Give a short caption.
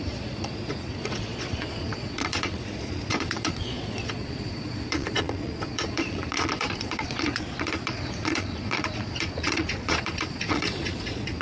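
Hand screwdriver driving wood screws through a small metal plate into a wooden spear-gun stock.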